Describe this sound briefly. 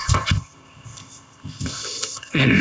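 Pen writing on a sheet of paper laid on a hard desk: scattered short clicks and knocks of the pen and hand on the surface.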